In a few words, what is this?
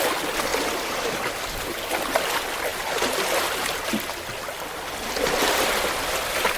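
ocean waves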